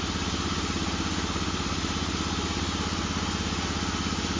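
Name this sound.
sawmill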